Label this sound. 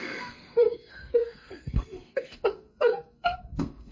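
laughter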